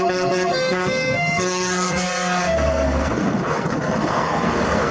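DAF 75-270 fire engine's siren and horn sounding in steady tones that switch quickly between several pitches. About two and a half seconds in, the pitch drops as the truck passes, leaving diesel engine and tyre noise as it drives away.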